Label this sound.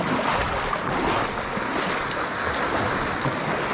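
waves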